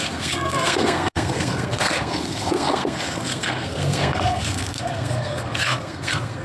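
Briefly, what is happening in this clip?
Dry soil crumbling and hands raking through loose, powdery dirt: an irregular run of crackles and gritty rustles.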